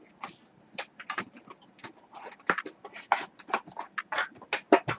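Irregular light clicks and scrapes of hands handling things on the tabletop, faint at first and coming thicker in the second half.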